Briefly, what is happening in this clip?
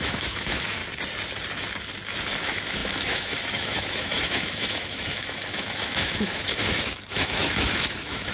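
Clear plastic bag crinkling and rustling as a bag is worked out of it.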